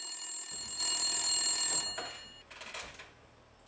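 A bell-type telephone ringing: one long ring that starts abruptly, holds for about two and a half seconds and cuts off.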